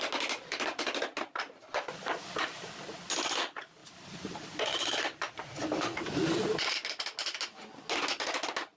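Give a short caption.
Workshop handling noise: irregular clusters of knocks, clinks and short scrapes of hard tools and pieces being worked and set down.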